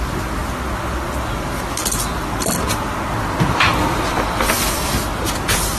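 A handful of light clicks and taps from pens being handled on a desk: a plastic ballpoint set down on a paper notebook and another pen picked up. The sharpest tap comes just under two and a half seconds in and another about a second later, over faint room hiss.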